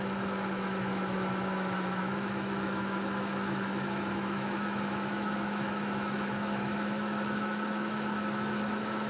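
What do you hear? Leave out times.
Countertop blender motor running hard under a thick load of grated carrots, eggs, oil and sugar.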